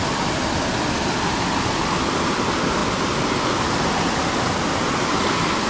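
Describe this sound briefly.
Stream water rushing steadily, a full even wash of water noise.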